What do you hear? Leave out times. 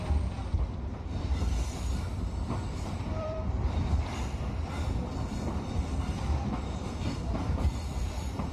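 Moving passenger train heard from beside the carriages: a steady loud rumble of wheels on the track.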